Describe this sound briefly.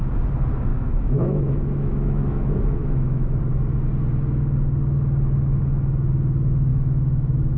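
Ford Mustang's engine and exhaust heard from inside the cabin, a steady low drone while cruising at highway speed.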